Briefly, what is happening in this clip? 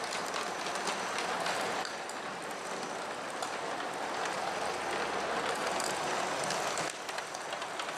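Large-scale model steam train running on brass garden-railway track, its wheels clicking steadily over the rail joints. The sound changes abruptly a few times.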